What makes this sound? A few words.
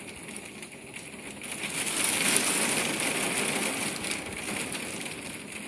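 rain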